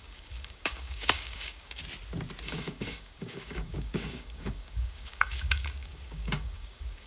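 Rustling and scattered light knocks as someone moves over dry leaves and handles a plastic water jug, over a low wind rumble on the microphone.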